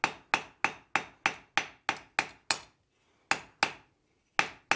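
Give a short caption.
Hand hammer striking a hot mouse-tail taper held in tongs on a steel anvil.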